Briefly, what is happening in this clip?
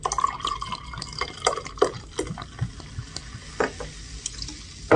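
Gin poured from a bottle into a glass.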